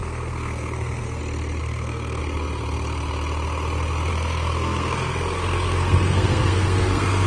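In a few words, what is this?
tractor engine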